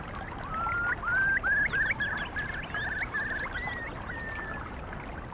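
A small bird singing a run of short whistled and trilled notes for a few seconds, over a faint steady hiss of a stream, fading out at the end.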